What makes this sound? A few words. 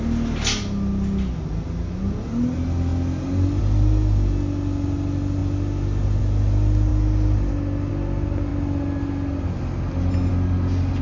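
bus engine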